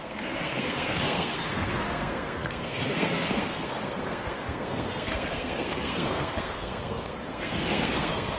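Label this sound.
waves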